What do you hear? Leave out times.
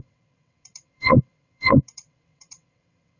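Computer mouse clicks picked up close to the microphone: five loud, sharp clicks at uneven intervals, with a few much fainter clicks between them.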